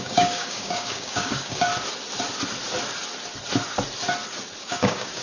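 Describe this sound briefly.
Gloved hands dipping and turning pieces of salted bream in an oily marinade in a glass dish: soft wet squelches with irregular light clicks of fish and fingers against the glass.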